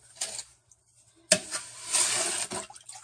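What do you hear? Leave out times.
Something being poured into a large pot of sauce, a long rushing hiss, with a few knocks of a container or utensil against the pot.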